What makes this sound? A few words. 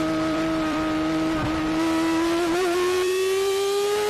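race car engine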